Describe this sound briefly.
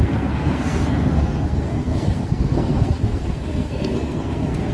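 Wind buffeting the microphone over choppy river water, with the steady drone of a passing high-speed passenger catamaran ferry that fades as it moves away.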